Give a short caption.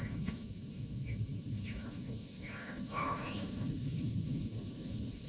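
Steady high-pitched buzzing of insects in the surrounding trees, with a few short bird chirps over it and a low outdoor rumble.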